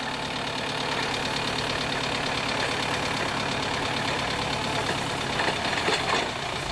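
An old farm tractor's diesel engine idling steadily, with a brief louder patch about five and a half seconds in.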